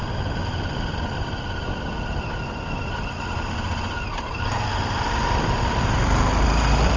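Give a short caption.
Motorcycle engine running at road speed as heard from the bike itself, with wind rumble on the microphone.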